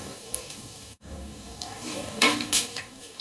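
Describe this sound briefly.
Mustard seeds, cumin and curry leaves sizzling in hot oil on a tawa for a tadka.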